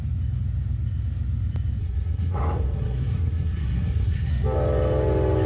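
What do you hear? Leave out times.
Amtrak passenger train passing close by with a heavy, steady rumble and rail noise.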